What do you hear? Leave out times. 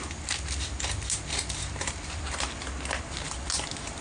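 Wallpaper scissors snipping through the foil pouch of a LiFePO4 battery cell, a string of short, sharp snips spaced irregularly, with the pouch crinkling as it is cut and handled.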